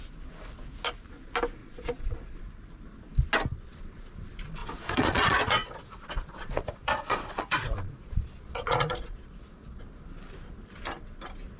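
Bottles and small jars knocking and clinking as they are handled on a round metal tray: scattered sharp knocks, with a longer, louder burst of handling noise about halfway through.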